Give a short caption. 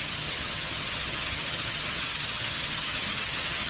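Creek water rushing over rocks in a cascade.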